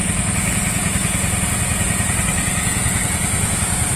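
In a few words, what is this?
engine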